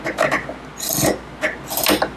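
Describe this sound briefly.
Brass mechanism of a Burkhardt Arithmometer, a Thomas-type mechanical calculator, being worked by hand: faint, irregular metallic clicks and rubbing.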